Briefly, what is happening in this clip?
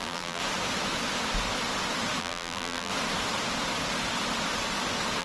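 Steady rush of falling water, even and unbroken, with a few faint low bumps.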